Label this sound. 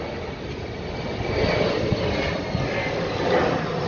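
engine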